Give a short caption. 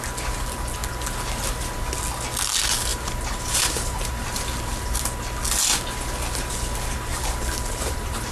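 Disposable diaper crinkling and rustling as it is unfolded and fastened.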